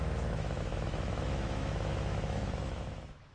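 Small engine of a homemade inflatable speed boat running at speed, its pitch shifting slightly about half a second in. About three seconds in it drops away abruptly, leaving the rush of water and wind noise.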